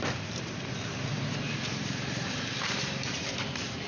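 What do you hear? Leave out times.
A cleaver chopping grilled meat on a thick wooden chopping block: a handful of sharp, unevenly spaced knocks over steady background noise.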